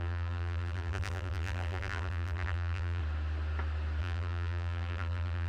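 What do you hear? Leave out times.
Steady low machine hum, unchanging throughout.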